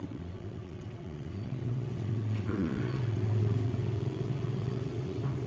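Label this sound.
vehicle engine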